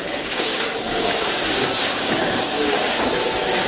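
Indistinct chatter of many people talking at once, a steady murmur with no single voice standing out.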